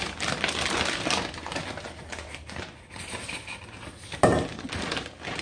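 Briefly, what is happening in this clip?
Plastic freezer bag crinkling and rustling as it is handled with raw pork belly inside, in a dense run of small crackles and rustles.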